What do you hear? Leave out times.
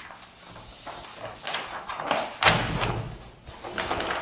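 A large sheet of stiff printed paper being unrolled and flattened by hand, rustling and crackling.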